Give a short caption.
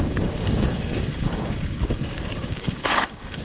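Wind buffeting the microphone over the rumble of a mountain bike rolling along a rough dirt trail.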